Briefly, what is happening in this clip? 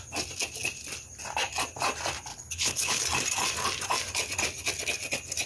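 A knife scraping scales off a tilapia in quick, repeated strokes, each a short rasp.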